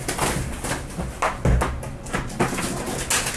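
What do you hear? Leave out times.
Trading cards and foil pack wrappers being handled while hockey card packs are opened: irregular rustling, flicking and crinkling.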